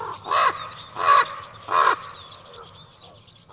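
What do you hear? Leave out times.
Many birds calling at once, short chirping calls overlapping without a break.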